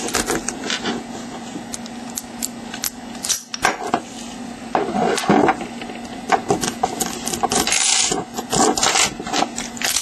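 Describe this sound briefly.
Lock pick and tension wrench working the pin tumblers of a Master No. 5 laminated steel padlock: irregular sharp metallic clicks and ticks, with a few short stretches of scraping as the pick works the pins.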